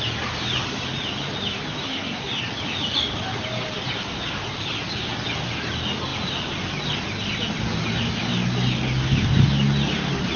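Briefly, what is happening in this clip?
Chickens, a hen and a rooster, clucking softly as they forage, over a steady background of rapid high-pitched chirping.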